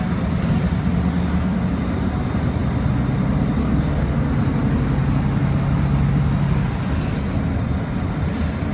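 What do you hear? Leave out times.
Interior of a city transit bus in motion: the engine and road noise run steadily, with the engine pitch shifting now and then.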